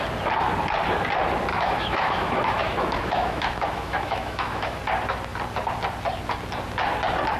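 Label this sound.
horse hooves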